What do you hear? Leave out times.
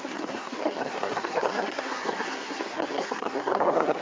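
Choppy, wind-driven waves breaking and washing over a flooded shoreline walkway, with wind buffeting the microphone.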